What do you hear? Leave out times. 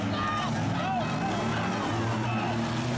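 Several stock compact race car engines running hard on a dirt oval, their pitch rising and falling over and over as the cars speed up and slow down through the laps.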